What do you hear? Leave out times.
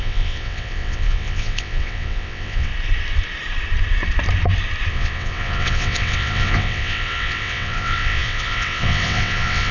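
Bicycle ridden over a snowy road.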